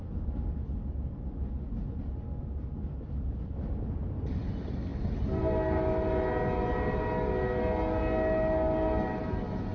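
A low rumble, then a train horn sounding one long chord of several tones about five and a half seconds in, held for about four seconds before it fades.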